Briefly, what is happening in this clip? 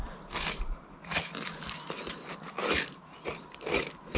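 Knife blade cutting along a whitefish's rib cage: a run of quiet, irregular crunches as it slices through flesh and past the rib bones.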